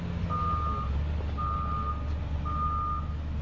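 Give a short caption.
Caterpillar 120 motor grader's diesel engine running while its blade pushes crushed-stone aggregate, with a loud rushing crunch of gravel.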